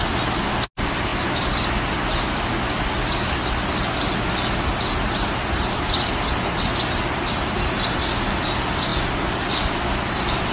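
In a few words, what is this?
outdoor ambience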